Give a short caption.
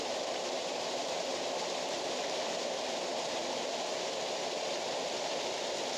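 Waterfall rushing in a steady, even roar of falling water.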